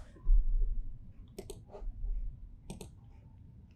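Computer mouse clicking: two quick double clicks, about a second and a half apart. Low dull thumps come before each, the first about half a second in being the loudest sound.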